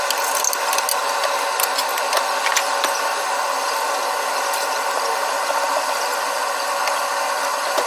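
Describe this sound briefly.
Food simmering in sauce in a carbon-steel wok over a gas burner, held down by a stainless steel plate: a steady rushing hum under scattered crackling.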